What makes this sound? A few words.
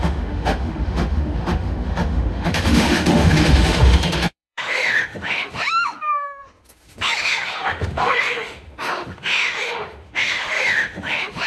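cat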